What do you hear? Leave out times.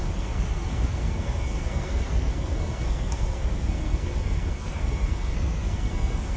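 Steady machinery drone of a ship's engine room at sea, with the main engine and auxiliary machinery running, heard inside the engine control room: a deep rumble with a faint steady whine above it.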